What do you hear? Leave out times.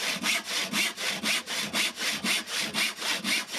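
Hand saw cutting through a pallet-wood slat in fast, even back-and-forth strokes. The sawing builds up, pauses briefly, runs on steadily.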